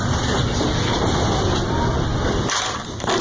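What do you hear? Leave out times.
Metal palette knives and wooden-handled paint brushes clattering against each other and a clear plastic box as a hand rummages through them.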